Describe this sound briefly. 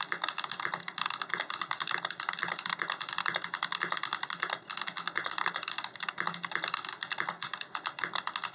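Continuous typing on a compact mechanical keyboard fitted with Ashkeebs Amethyst tactile switches, lubed and on 63 g springs.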